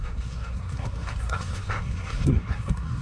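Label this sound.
dog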